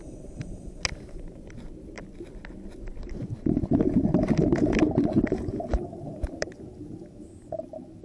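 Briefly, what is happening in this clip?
Underwater sound of a scuba diver's regulator breathing.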